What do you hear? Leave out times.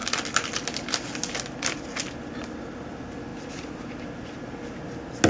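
Clear plastic wrapper of a credit-card folding knife crinkling and rustling as it is handled, in many small crackles.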